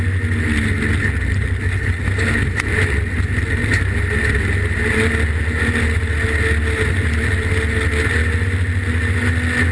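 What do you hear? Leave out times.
Street stock race car's engine running hard, heard from inside the cockpit.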